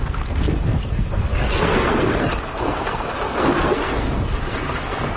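Fast stream water rushing over rocks, with a steady wind rumble on the microphone.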